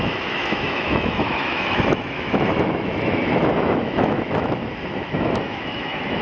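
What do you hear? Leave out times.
Boeing 747-400F freighter's four turbofan engines running at taxi power: a steady rush with a high engine whine over it.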